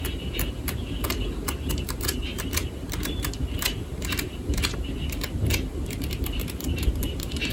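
Pages of a small paperback photo book flicked through with the thumb: a long run of faint, quick paper ticks, with one low thump a little before the end.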